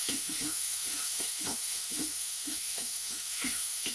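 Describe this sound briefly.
Chopped tomatoes and small onions sizzling in hot oil in a pan while a wooden spoon stirs them.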